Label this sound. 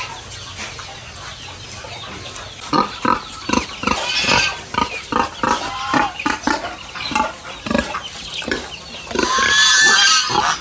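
pig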